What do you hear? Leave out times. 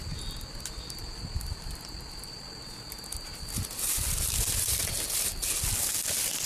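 Plastic packaging crinkling and rustling as a TV is handled out of its wrapping, in two long bouts.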